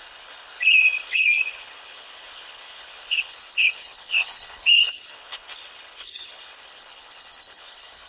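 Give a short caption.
Several songbirds singing and calling together.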